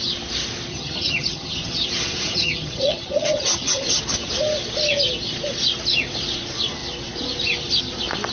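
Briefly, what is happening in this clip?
Birds chirping.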